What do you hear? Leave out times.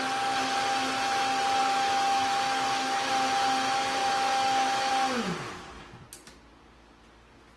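Countertop blender blending a sauce.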